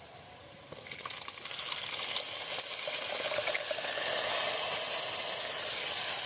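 Hot oil and frying onions in an iron kadai sizzling as liquid goat blood is poured in. The hiss starts about half a second in and swells into a loud, steady sizzle.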